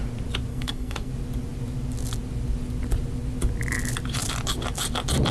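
Irregular clicks and scraping over a steady low hum, with a denser stretch of scraping near the end.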